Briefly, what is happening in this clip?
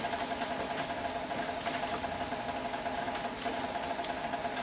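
City rain ambience.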